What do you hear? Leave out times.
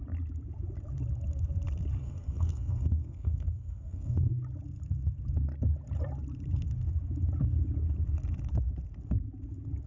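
Muffled low rumble of water heard through a camera held underwater, with a few faint knocks.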